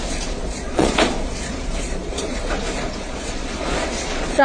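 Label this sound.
plastic bag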